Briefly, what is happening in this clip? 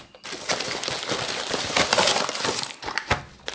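Plastic mailer wrap and cardboard packaging crinkling and rustling as items are pulled out by hand, with a few sharp knocks among the crackles.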